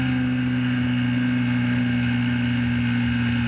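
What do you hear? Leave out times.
1968 Honda CB350's air-cooled parallel-twin engine running hard at high revs under racing load.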